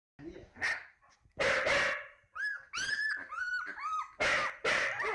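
Hokkaido dogs barking and yelping, starting about half a second in: a few loud, harsh barks broken up by a run of high, arching yelps and whines, then quick short yips near the end.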